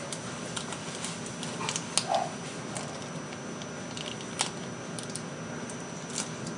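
Scattered light clicks and taps over a steady low room hum while liquid seasoning is dripped onto instant noodles in a bowl.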